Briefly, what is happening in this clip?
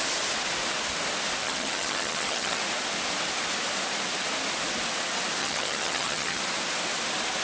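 Waterfall rushing: a steady, even noise of falling water.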